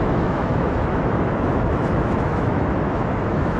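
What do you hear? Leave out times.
Steady low rushing noise with no distinct events.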